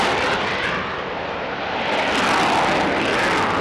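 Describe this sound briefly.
F-16 fighter jet engine roaring as the jet passes in its display.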